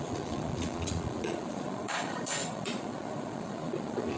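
Steel spoon and stainless-steel dishes clinking: about six short, sharp clinks and taps, the two loudest about two and two and a half seconds in.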